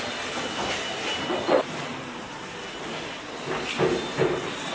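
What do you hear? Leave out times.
Cleaning noises.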